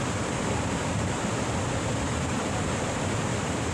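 Steady rush of cascading water, even and unbroken.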